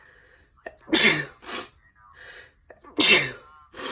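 A teenage boy sneezing twice, about two seconds apart, each loud sneeze followed by a shorter burst. He puts the sneezing down to being allergic to something.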